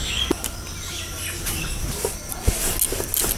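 Rolling pin knocking and rolling on a rolling board as paratha dough is rolled out, a few sharp clicks, most of them in the second half, with birds chirping faintly in the background.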